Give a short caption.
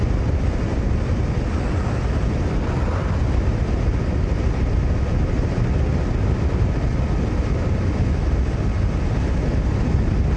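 Honda VTR250 250cc V-twin motorcycle cruising steadily at about 108 km/h on an expressway: a loud, steady rush of wind and road noise, heaviest in the lows, with the engine's hum underneath.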